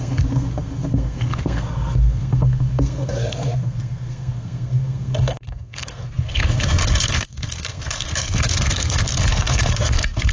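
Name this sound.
nesting material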